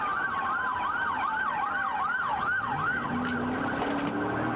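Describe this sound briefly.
Police car siren switching between a fast yelp and a slower rising-and-falling wail, heard during a pursuit.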